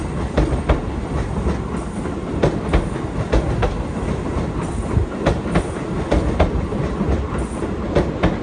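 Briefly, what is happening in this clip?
New Sotetsu 20000 series electric train cars, hauled by a locomotive, rolling slowly past. Their wheels click over the rail joints.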